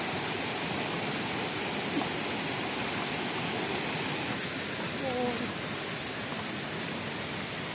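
Steady rush of running water, with a brief faint voice about five seconds in.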